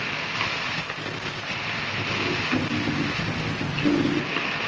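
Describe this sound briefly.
Experimental harsh noise recording.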